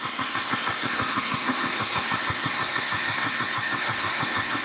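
GX CS2 portable HPA compressor's electric piston pump running on a DeWalt tool battery on its first power-up: a rapid, even pulse of piston strokes under a steady whine that creeps slightly higher. Right at the end it is switched off and the whine falls away.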